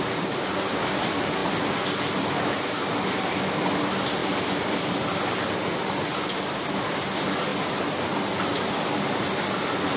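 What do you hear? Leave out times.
Rigid-box-making machines and conveyors running on a factory floor: a loud, steady mechanical din with no clear rhythm and no distinct strokes.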